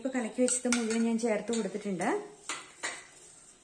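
Metal spoon scraping and clinking against a stainless steel pot while stirring soup: a squeaky scrape that holds its pitch for about two seconds and then dips, with several sharp clinks.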